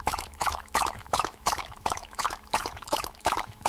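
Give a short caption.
A dog lapping water from a bowl.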